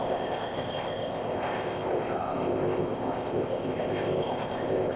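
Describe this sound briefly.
Kawasaki C151 metro train running between stations, a steady rumble of wheels on rail with scattered clicks. A thin steady high whine comes from its Mitsubishi Electric GTO chopper traction equipment.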